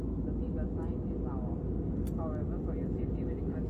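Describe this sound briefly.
Airliner cabin noise heard from a window seat: the steady, loud noise of the jet engines and rushing air.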